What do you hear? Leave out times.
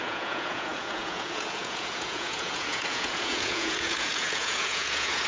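Electric model trains running on sectional track: a steady running noise of motors and wheels with light clicks over the rail joints.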